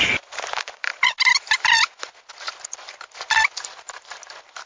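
Soaked sticky rice being scooped by hand from a metal pot of water and pushed into a green bamboo tube: a brief wet trickle, then scattered wet clicks and patters of grains, with a few short squeaks.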